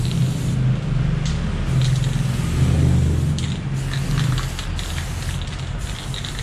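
Aerosol spray paint can hissing as black paint is sprayed on a wall, in several long bursts with brief breaks between them. A steady low hum runs underneath.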